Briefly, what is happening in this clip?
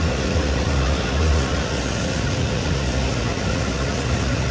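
A steady low rumbling hum of background machinery, with a couple of faint small clicks of metal knife parts being handled.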